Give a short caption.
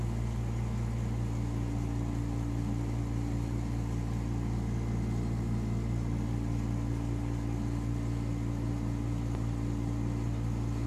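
Steady low hum of a running machine.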